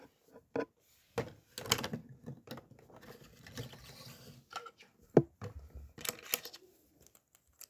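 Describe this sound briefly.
Lego pieces clicking, tapping and clattering as they are picked out and pressed together.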